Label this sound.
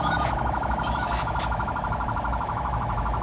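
siren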